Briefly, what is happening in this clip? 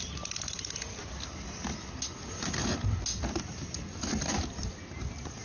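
Large cardboard box being handled and opened: irregular knocks, taps and short scrapes of cardboard against cardboard as the lid and outer sleeve are worked loose.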